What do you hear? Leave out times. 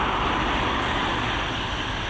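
Steam train passing on the rails.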